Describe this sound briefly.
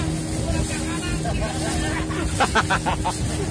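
Outrigger boat's motor running steadily at one pitch, with water rushing and splashing past the hull, and voices shouting and laughing in short bursts now and then.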